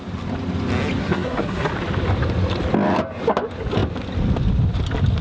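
Wind buffeting the microphone outdoors: a loud, ragged low rumble.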